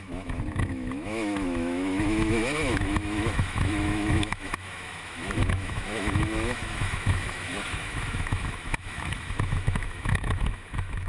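KTM 250 SX two-stroke motocross engine under riding load, its pitch rising and falling again and again as the throttle is opened and rolled off over the track. It dips briefly twice, near the start and about halfway through.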